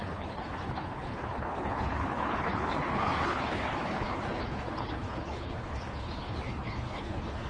next to the high-speed road, Traffic sound, The sound of birds
Zoom H2n MS+XY
Changhua County, Taiwan